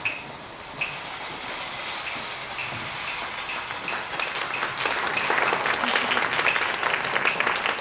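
A stage curtain is drawn open with a steady swish. Over it comes a run of sharp clacks that gradually come faster, and from about halfway through, audience applause builds.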